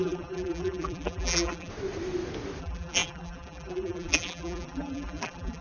Sound effects > Human sounds and actions
masturbation amateur
I SUCK MY BIG TITS AND MASTURBATE MY WET PUSSY there is only sound but very exciting for you I'm really excited that you're listening to me masturbate on the phone in secret. I AM A VIRGIN Big Tits,Masturbate,masturbated Masturbation,PussyShaved,Pussy,Sucking,Solo,Real Orgasm,amateur